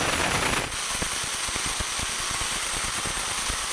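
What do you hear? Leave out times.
Large sawmill band saw cutting through a dry teak log: a loud, steady, rasping noise.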